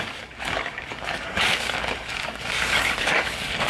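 Rustling of a black fabric drawstring bag being opened and handled, with louder bursts of rustling about one and a half seconds in and again just after three seconds.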